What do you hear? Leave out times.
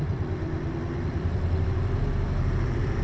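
Isuzu Cubic KC-LV280N city bus's V8 diesel engine, heard from on board.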